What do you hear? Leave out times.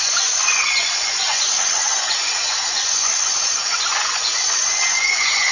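Insects buzzing steadily on a high pitch.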